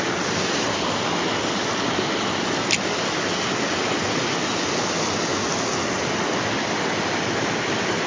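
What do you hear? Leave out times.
River water rushing steadily over a rocky riffle, an even, unbroken roar of white water.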